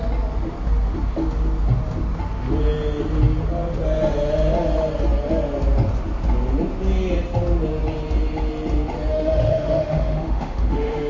Reading, UK - Nagar Kirtan
This is the sound of the Nagar Kirtan celebrations. In Punjabi this means "town hymn singing" and this celebration is one of the ways in which the Sikh community mark the start of their new year.
10 May